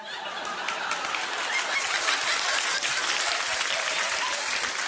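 Large audience applauding, swelling over the first second and then holding steady.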